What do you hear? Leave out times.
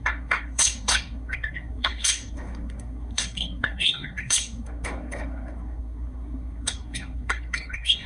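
Budgerigar chattering excitedly: a rapid run of chirps, clicks and warbles, with a couple of short pauses.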